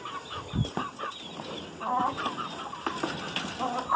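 Several chickens clucking, with short calls throughout, a louder call about two seconds in and another near the end. A single dull thump just under a second in.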